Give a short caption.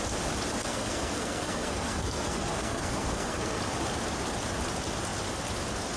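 Steady hurricane rain falling on trees, lawns and a wet street.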